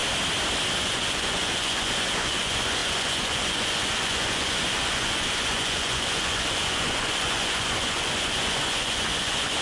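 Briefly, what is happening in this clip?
Loud, steady wind rush on the camera's microphone from riding at motorway speed, an unbroken hiss that buries the motorcycle's engine.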